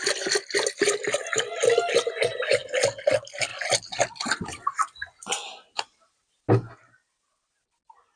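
Microbial solution being poured from a container and splashing onto rice-husk bedding: a quick patter of splashes for about five seconds. A single thump comes near seven seconds.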